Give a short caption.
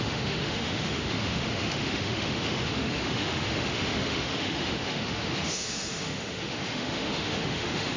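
R68A subway train running along an elevated track, a loud steady rumble of wheels on rail.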